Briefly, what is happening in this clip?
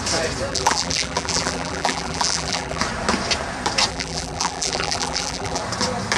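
One-wall handball rally.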